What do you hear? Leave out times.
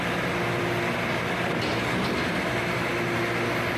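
The 2018 Bobcat S590 skid steer's 2.4 L four-cylinder diesel running steadily while the lift arms and bucket are worked and the machine is driven. A few brief knocks and a short squeak come through over the engine.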